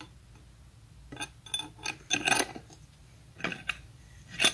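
Small steel pieces clinking and rattling against each other: a cut piece of thick nail and steel tools knocking together in a few short ringing clusters, the loudest a rattle about halfway through and a sharp clink near the end.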